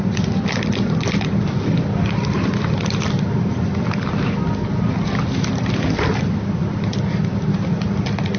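Clear plastic bag packed with cinnamon sticks crinkling and crackling as a hand handles it, over a steady low hum. One sharper knock stands out about two-thirds of the way through.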